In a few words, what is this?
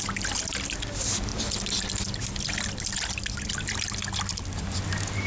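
water splashing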